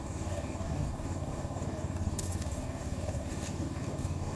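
A fishing boat's engine running steadily, with a fast even beat, as the boat is moved to reposition it. A single short click comes about halfway through.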